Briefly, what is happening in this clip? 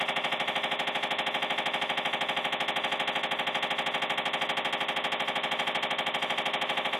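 Hotpoint front-loading washing machine on spin.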